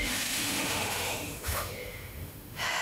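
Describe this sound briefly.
A woman breathing heavily after strenuous exercise.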